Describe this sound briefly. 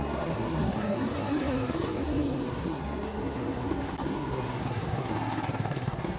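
Roadside traffic ambience: vehicles passing steadily on a nearby road.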